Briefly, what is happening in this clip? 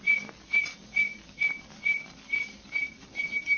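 Whistled quail (codorna) call.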